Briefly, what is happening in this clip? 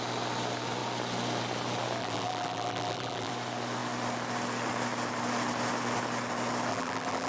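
Steady drone of a single-engine light aircraft's engine and propeller heard from inside the cabin in flight: a constant low hum with an even wash of air noise.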